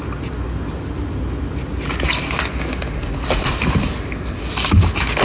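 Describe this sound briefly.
Paper pages of a picture book rustling and crinkling as it is handled and held open.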